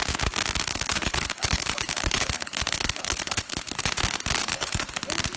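Cutting Edge "Picture Perfect" firework fountain spraying sparks with a dense, rapid crackle of many small pops.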